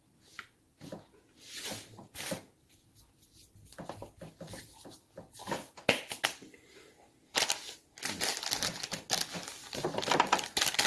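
Food wrapper being crinkled and torn open: scattered crackles at first, building into continuous loud crinkling over the last four seconds.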